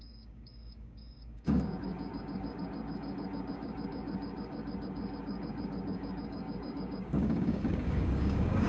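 International DT466 diesel of a 2006 IC FE school bus on a cold start with no block heater plugged in: the starter cranks it steadily for about five and a half seconds from about one and a half seconds in, then the engine catches and keeps running, louder and deeper, near the end. A dashboard beeper beeps repeatedly before the cranking begins.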